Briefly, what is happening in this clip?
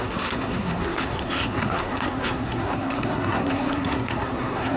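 Red colored pencil shading on drawing paper with light pressure: a faint, soft scratching, with a few small ticks of the pencil on the paper.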